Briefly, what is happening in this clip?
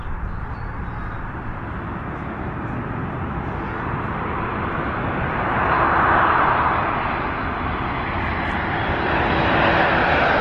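Jet airliner flying low overhead on approach to land.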